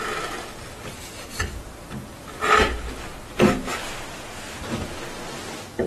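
Wood chisel squaring up the corners of freshly routed hinge mortises in a door edge: a faint scrape, then a few sharp clicks of the chisel cutting into the wood, the loudest two about two and a half and three and a half seconds in.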